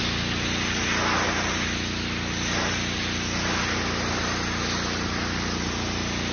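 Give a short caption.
Pressure washer running with a steady hum, its jet hissing against the truck's hood as the spray is worked across the sheet metal.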